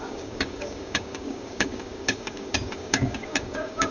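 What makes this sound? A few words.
timer button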